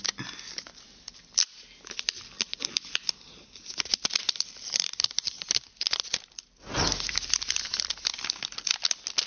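Seal strips being torn off an iPhone 12 Pro box close to the microphone: a dense run of crackling and crinkling, with one louder rip about six and a half seconds in.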